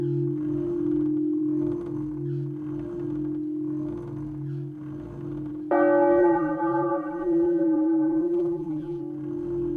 Rue du Doyen, Fruges, France - clocher de l'église de Fruges
Fruges (Pas-de-Calais)
Cloche de l'église - volée
France métropolitaine, France, 11 March